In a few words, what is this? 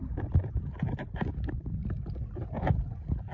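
underwater bubbles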